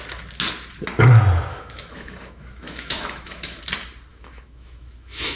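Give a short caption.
Hands working inside a gas furnace cabinet, fitting a hot surface ignitor up into the burner assembly: scattered clicks, knocks and rubbing of metal and wiring.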